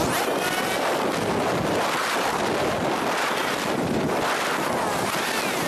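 Wind rushing over the microphone of a moving motorcycle, with the motorcycle's engine running underneath; its pitch rises a few times as it speeds up.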